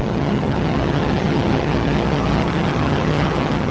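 Ocean surf washing up the beach: a steady hiss of foaming water that swells a little midway.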